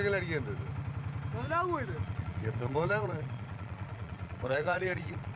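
A man speaking Malayalam in short phrases with pauses, over a vehicle engine idling with a steady low throb.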